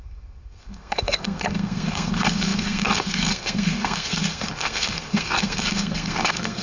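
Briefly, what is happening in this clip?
Wood being scraped and rubbed during bow-drill fire-making work: irregular scraping strokes with sharp knocks.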